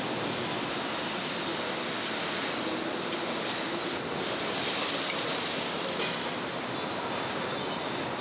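Steady din of a tractor assembly line: an even mechanical hiss and rumble that holds at a constant level.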